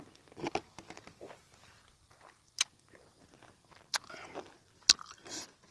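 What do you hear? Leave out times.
Close-up biting and wet chewing of a peeled lemon coated with red chilli and salt.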